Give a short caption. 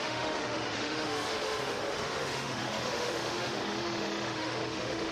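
Dirt late model race cars' 602 crate small-block V8 engines running at speed around the track. Their pitch rises and falls as the cars lift and accelerate through the turns.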